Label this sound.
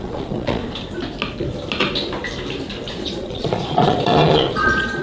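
dishes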